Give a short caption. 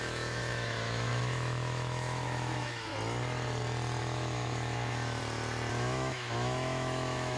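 Petrol brush cutter (string trimmer) engine running at high speed.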